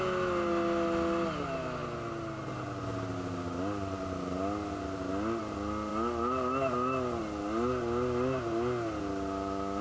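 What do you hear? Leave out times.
Snowmobile engine running under way.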